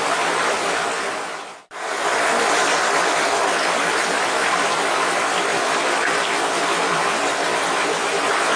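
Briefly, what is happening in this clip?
Shallow, rocky stream rushing steadily over stones.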